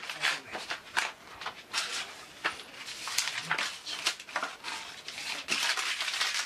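Crinkling and rustling as hands handle sheets of paper on a table, a quick irregular run of crackles with small knocks.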